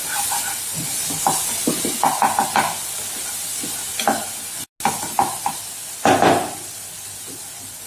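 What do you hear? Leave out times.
Onion and spice masala sizzling in oil in a saucepan while a spatula stirs and scrapes it, with clusters of scraping knocks against the pan.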